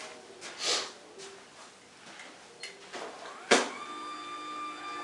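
Permobil F5 VS power wheelchair's standing actuator: a click just before four seconds in, then its electric motor running with a steady whine as the chair starts raising the seat toward standing.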